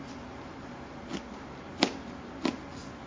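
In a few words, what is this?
slime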